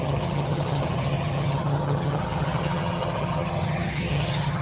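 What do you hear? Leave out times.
Tractor diesel engine running steadily, driving a Gobind super seeder working through paddy stubble: an even low hum with no change in pace.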